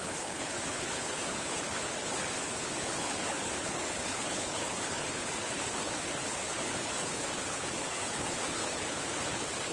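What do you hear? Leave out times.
Mountain river running high with spring snowmelt, a steady loud rush of whitewater pouring over boulders.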